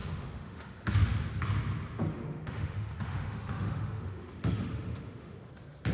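Basketball bouncing on a hardwood gym floor during play: a handful of heavy, echoing thuds at uneven intervals. A brief high squeak comes about halfway through.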